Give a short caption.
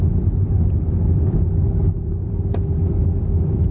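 Airbus A321 landing rollout heard inside the cabin: a loud, steady rumble of the wheels on the runway and the engines.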